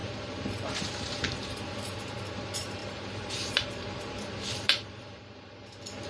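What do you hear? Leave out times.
A carrot being peeled into strips and cut on a plastic cutting board: a run of short scraping strokes and light taps over a steady low background hum.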